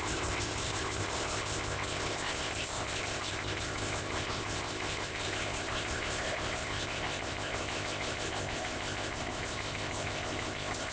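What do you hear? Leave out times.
1966 Ford 4000's three-cylinder diesel engine, mounted on a stand with no tractor around it, running steadily at idle.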